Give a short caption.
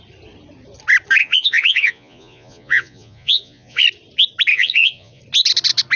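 Red-whiskered bulbul singing.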